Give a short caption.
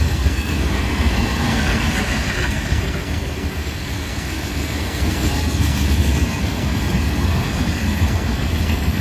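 Freight cars of a Union Pacific manifest train rolling past at speed: a steady heavy rumble with wheels clicking over the rail joints.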